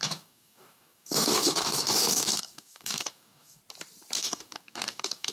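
Packaging being handled: one long crinkling rustle about a second in, then short crackles and clicks as the contents are sorted through.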